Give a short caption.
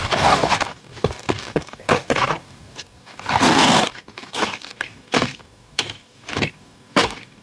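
Handling of cardboard and plastic packaging while unboxing a toy: cardboard flaps and pieces rustling and scraping, with many sharp clicks and knocks of small plastic parts.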